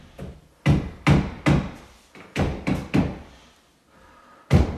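A large epoxy shower wall panel being pushed and bumped into place against the glued wall, giving a string of dull thumps and knocks. They are loudest from about a second in and again near the end.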